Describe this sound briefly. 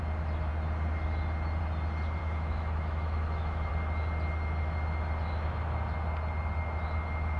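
A steady low rumbling drone, very even in level, with a thin high whine held over it.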